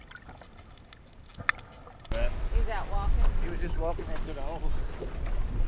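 Muffled underwater ambience with faint, scattered clicks. About two seconds in, it cuts to loud wind buffeting the microphone above water, with indistinct voices underneath.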